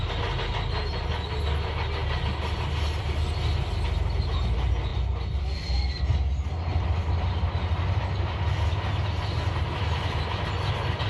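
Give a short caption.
Rock tipping out of a raised dump-truck bed.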